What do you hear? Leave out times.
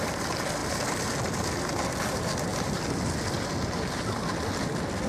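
Steady outdoor ambience: wind buffeting the microphone as a low, unsteady rumble over a constant hiss of distant traffic.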